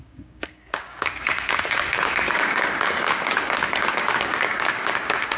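Audience applauding in a large hall: many people clapping, starting about a second in and fading near the end.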